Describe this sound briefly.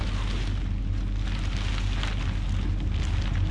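Wheel loader's diesel engine running, loud and droning, heard from inside the cab.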